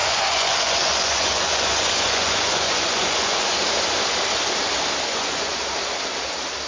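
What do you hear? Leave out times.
Model train running on the layout's track, here a model Class 52 Western diesel hauling maroon coaches: a steady rumble of wheels on rail.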